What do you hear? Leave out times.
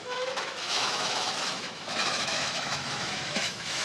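Freight train of covered sliding-wall wagons rolling past close by, its wheels clattering steadily over the rail joints.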